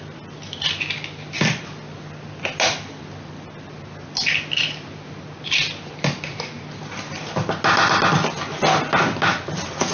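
Eggs being cracked open with a metal spoon over a plastic bowl of flour: a handful of separate sharp taps and clicks of spoon and shell. About seven and a half seconds in comes a denser run of clattering and rustling as the eggs are worked into the flour.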